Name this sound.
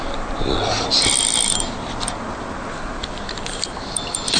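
fishing reel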